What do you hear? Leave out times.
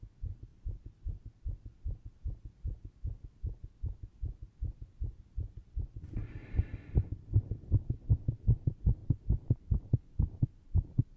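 A person's own fast, irregular heartbeat heard through a stethoscope, racing from a large dose of caffeine and straining pushes.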